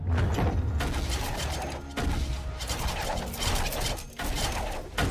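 Film battle-scene soundtrack: a brief held call at the start, then a dense wash of battle noise with sharp hits over a deep rumble, swelling in four or five surges, as arrow volleys are loosed.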